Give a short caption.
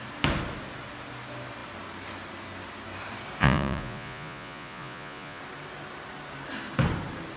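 Heavy slam balls thrown down hard onto a rubber gym floor.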